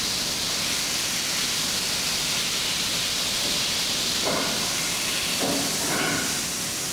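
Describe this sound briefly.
Chicken breast sizzling in hot olive oil in a frying pan: a steady frying hiss.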